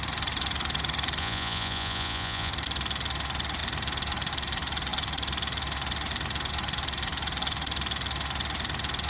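Steady mechanical running sound, a rapid fine clatter over a low hum, fading out in the last second.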